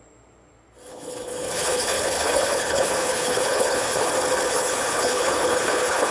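Parting tool cutting a sizing groove into a spinning ash blank on a wood lathe: a loud, steady scraping hiss with a faint steady tone underneath. It starts about half a second in and trails off near the end as the tool is pulled away.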